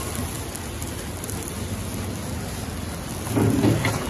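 Steady sizzling of food frying on a hot dosa griddle, with a brief louder low sound near the end.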